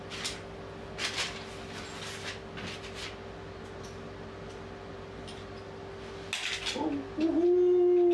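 Light clicks and knocks of hard plastic and metal fittings being handled at the toilet, with a louder clatter about six seconds in. Near the end comes a loud held tone that glides up briefly and then stays steady for just over a second, over a faint steady hum.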